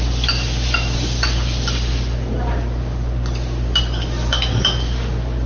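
Metal spoons clinking against bowls while eating, about half a dozen light, ringing clinks spread irregularly over the few seconds.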